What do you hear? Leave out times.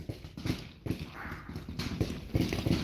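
Paintball markers firing in scattered sharp pops, some in quick pairs.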